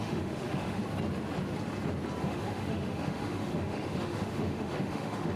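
Samba bateria playing a fast, dense groove: metal chocalho shakers rattling over snare drums and deep surdo bass drums, loud and continuous.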